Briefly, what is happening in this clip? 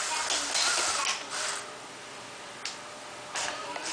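Electric motors and plastic gears of a Lego Technic model car whirring.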